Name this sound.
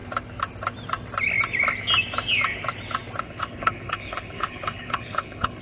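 clock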